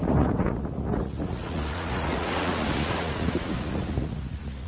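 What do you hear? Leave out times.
Wind buffeting the camera microphone, a low rumbling rush that swells and fades in gusts.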